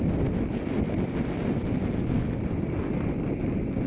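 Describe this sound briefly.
Steady wind rush on the microphone of a camera mounted on a moving bicycle, with road noise underneath.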